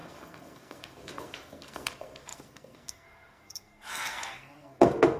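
Light footsteps on a hard floor, a short hiss, then in the last second a quick run of loud knocks on a wooden room door.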